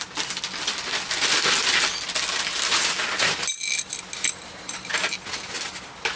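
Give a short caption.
Small metallic clicks and scrapes of an Allen key turning grub screws down into the pin chambers of a euro lock cylinder, with the cylinder being handled.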